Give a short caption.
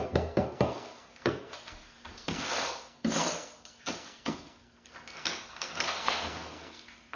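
Steel trowel scooping wet mortar from a bucket and scraping it flat across a plywood subfloor.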